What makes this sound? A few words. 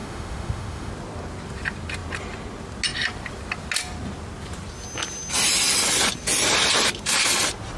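spray can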